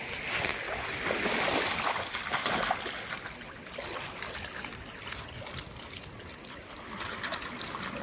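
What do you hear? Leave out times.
Shallow sea water lapping and trickling among rocks at the shoreline, swelling louder a few times as small waves wash in.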